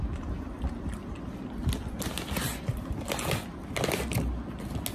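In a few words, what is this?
candy wrapper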